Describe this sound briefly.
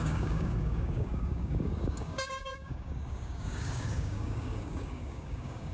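Road vehicle running with a steady low rumble, and vehicle horns tooting briefly.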